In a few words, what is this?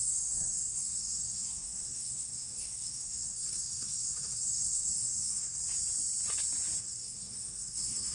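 insects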